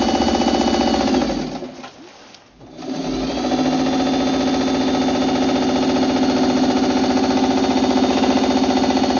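Vintage electric sewing machine running at speed, its needle stitching in a fast, even rhythm over a steady motor hum. About one and a half seconds in it slows and stops for a second or so, then starts again and runs on steadily.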